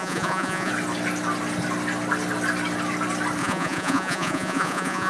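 Aquarium filtration running: water trickling and dripping steadily over a constant low pump hum.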